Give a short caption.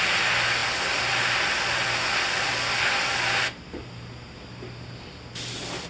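Airbrush spraying white paint in short passes.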